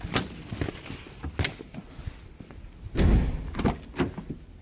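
A few sharp knocks from handling luggage at a car, then a heavy thud a little after three seconds in as a car door is shut, followed by two lighter knocks.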